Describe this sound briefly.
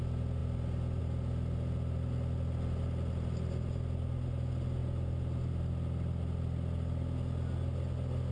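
Cessna 182RG's six-cylinder Lycoming O-540 engine and propeller running steadily at takeoff power during the takeoff roll, heard from inside the cockpit.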